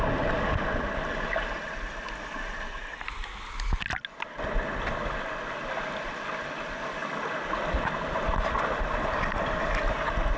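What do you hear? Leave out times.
Pool water heard underwater through an action camera's waterproof housing.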